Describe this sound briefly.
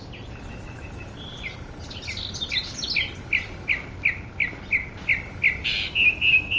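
Northern mockingbird singing.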